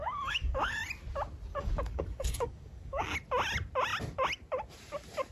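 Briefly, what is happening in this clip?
Guinea pig squeaking over and over: a steady run of short squeaks, with a few longer rising squeals now and then.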